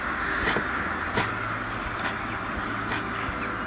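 Chef's knife chopping fresh green herbs on a wooden cutting board: a sharp knock of the blade on the board about every second, around five strokes, over a steady background hum.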